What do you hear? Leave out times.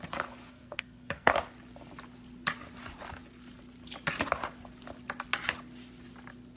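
Chopsticks and a metal spoon tossing a salad in a plastic bowl.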